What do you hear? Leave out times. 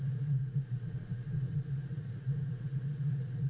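Steady, loud low hum of a Boeing 777-200's flight deck on final approach, heard inside the cockpit, with a faint high whine above it.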